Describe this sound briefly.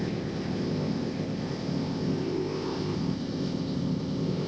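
Light aircraft's engine and propeller heard from inside the cabin in flight: a loud, steady drone with a strong low hum.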